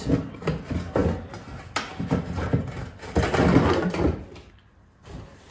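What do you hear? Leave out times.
Irregular rustling, scraping and knocks of a cardboard box and packaging being handled as a small gas heater with a metal grille is put back in its box.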